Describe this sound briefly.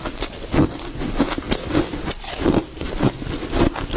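Close-miked chewing of crunchy freezer frost ice.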